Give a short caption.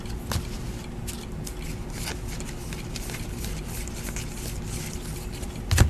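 Trading cards being flipped through by hand: faint ticks and slides of card stock.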